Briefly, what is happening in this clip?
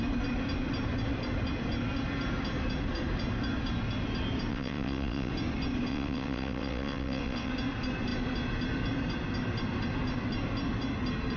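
N scale model train running steadily on its track: a continuous rolling rattle and whir from the long string of small ore cars' wheels and the locomotives' motors, with no change in pace.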